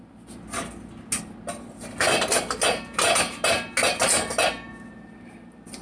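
Kitchen dishes and utensils clattering: a run of knocks and clinks starting about half a second in, thickest in the middle, and stopping about four and a half seconds in.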